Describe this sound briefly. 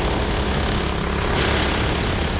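Go-kart engine running at racing speed, heard close up from onboard, its pitch falling and rising again as the throttle comes off and back on through the corners.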